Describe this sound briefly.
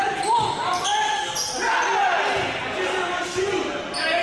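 Basketball bouncing on a hardwood gym court during play, with players' voices calling out and echoing in the large hall.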